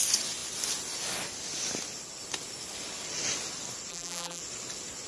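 Dry sugarcane leaves and grass rustling as they are handled and stepped through: several soft swishes that rise and fade, with a couple of faint small clicks.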